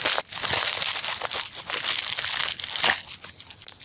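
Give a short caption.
Plastic bubble wrap crinkling and rustling as it is pulled open by hand, with a few sharper snaps.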